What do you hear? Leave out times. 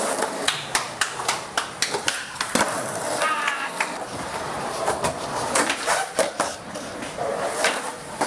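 Skateboard wheels rolling over rough concrete, with repeated sharp clacks of the board popping and landing.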